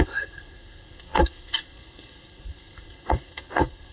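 Computer mouse clicking: a handful of sharp single clicks, a second or two apart, with quiet between.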